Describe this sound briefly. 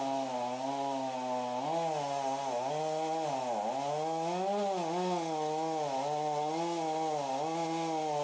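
Two-stroke chainsaw idling.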